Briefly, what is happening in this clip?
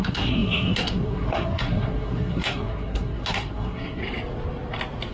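Irregular clicks and light knocks of hands handling a foam RC model plane's fuselage, its plastic battery hatch and its wired LiPo battery pack.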